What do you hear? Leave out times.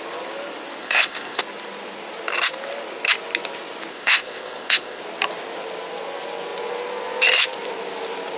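Metal shovel blade scraping and striking the hard court surface as it pries up caked dirt and grass, in short, irregular strokes with brief pauses between them.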